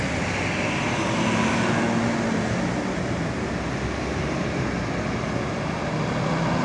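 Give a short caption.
Road traffic.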